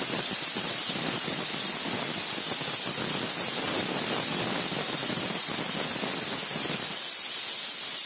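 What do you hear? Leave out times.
Aluminium pressure cooker venting steam hard through its weighted whistle on the lid, a loud steady hiss: the cooker is up to pressure.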